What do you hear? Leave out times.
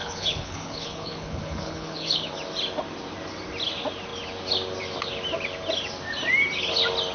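Young gamefowl chickens and chicks peeping with many short, high chirps.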